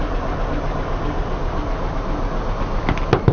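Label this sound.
plastic container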